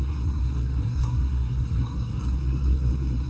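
Steady low electrical hum, with a few faint clicks of a computer mouse as points of a line are placed.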